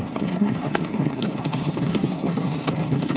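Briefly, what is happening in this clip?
Food processor running at full speed, chopping wild spinach and curly parsley with ice cubes into a green purée: a steady high motor whine with a lower churning underneath and scattered ticks.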